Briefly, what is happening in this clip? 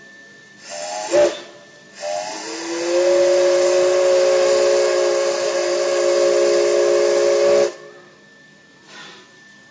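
Steam locomotive whistle blowing several notes at once over a loud hiss of steam.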